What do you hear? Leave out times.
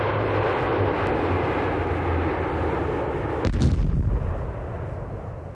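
A long rumbling, explosion-like blast that fades in.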